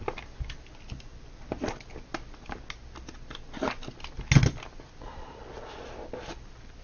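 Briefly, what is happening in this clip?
Hands unpacking a trading-card hobby box: scattered clicks, taps and knocks of the cardboard box, its packing and a clear plastic card case against a tabletop, with light rustling and a few louder knocks.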